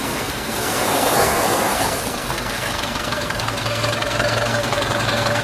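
Engine of an old grey saloon car running steadily at low speed as the car rolls into a rough dirt yard.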